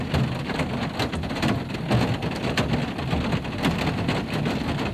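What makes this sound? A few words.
rain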